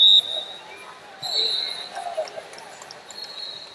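Referee's whistle blasts over the murmur of an arena crowd: one short, loud blast a moment in, then two longer, softer ones a second or two apart, sounding a stoppage in the wrestling.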